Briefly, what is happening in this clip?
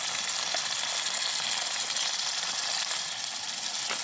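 Pot of tomato stew simmering and sizzling: a steady hiss with fine crackling that swells and eases a little.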